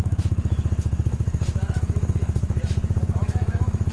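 Vespa Primavera scooter's single-cylinder engine idling steadily through its exhaust, a fast, even low pulse.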